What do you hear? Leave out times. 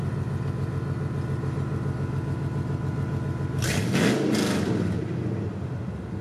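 2001 Ford F-150 engine on an open exhaust, with long-tube headers and no catalytic converters or mufflers, idling steadily.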